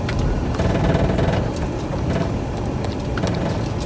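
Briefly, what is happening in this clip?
Steady low rumble of a car driving, heard from inside the cabin, with a few faint clicks.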